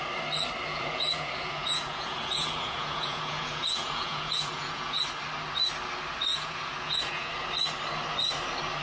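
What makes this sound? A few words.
coffee roaster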